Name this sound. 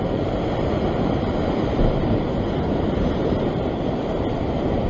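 ocean surf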